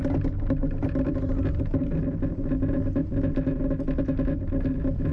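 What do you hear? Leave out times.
Cargo bike ridden over packed snow.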